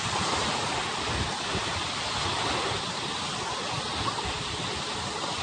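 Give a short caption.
Small waves breaking and washing up a flat sandy shore: a steady hiss of surf.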